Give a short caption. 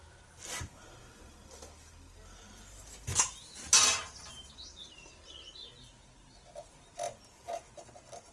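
Small metal fittings and hand tools being handled on a workbench while marking out holes: a few sharp clicks and knocks.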